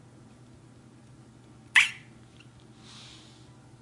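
A mini water balloon filled with clear glue bursts once with a sharp pop as scissors cut it, about halfway through. About a second later comes a faint, soft hiss.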